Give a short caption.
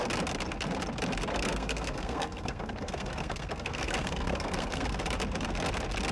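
Torrential rain and hail pounding on a car's roof and windshield, heard from inside the car as a loud, dense, unbroken drumming over a low rumble of wind and driving noise.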